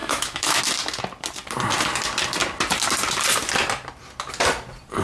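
Shiny anti-static bag crinkling and crackling in irregular bursts as it is handled and a hard drive is taken out of it.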